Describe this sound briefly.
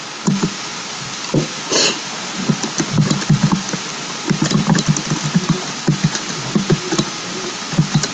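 Typing on a computer keyboard.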